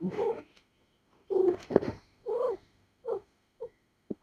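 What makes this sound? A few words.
cat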